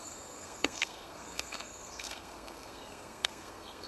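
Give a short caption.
Songbirds singing faintly in the background, the same short high phrase repeated again and again. Over it come a few sharp clicks and taps from a fork and bread being handled at a plastic plate.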